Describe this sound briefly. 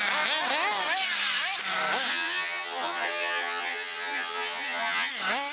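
Radio-controlled cars' motors revving on a dirt track, several at once, their pitch rising and falling quickly with the throttle.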